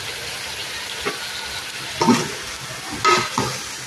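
Kitchen handling noise over a rice cooker pot of raw chicken: a spoon and a plastic seasoning sachet rustling and clicking against the pot, a few sharp clicks with the loudest about three seconds in.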